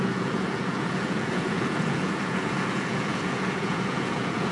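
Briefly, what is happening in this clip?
Steady road and engine noise inside a Mercedes-Benz car cruising at freeway speed: an even rush of tyre and wind noise with a low hum running through it.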